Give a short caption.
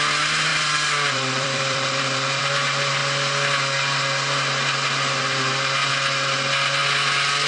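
Two-stroke chainsaw on an Alaskan chainsaw mill running flat out, ripping lengthwise through a log. A steady, loud engine note whose pitch sags slightly from time to time as the bar is fed into the cut, over the hiss of the chain cutting wood.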